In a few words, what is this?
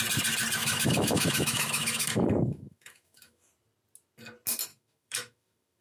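coping saw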